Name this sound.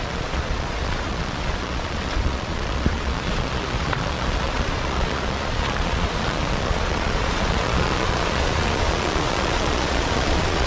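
running water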